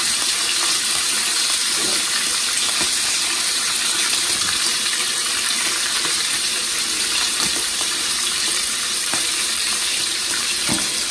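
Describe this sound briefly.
Blacktail deer steaks sizzling in bacon grease in a frying pan on medium-high heat: a steady hiss with scattered faint pops.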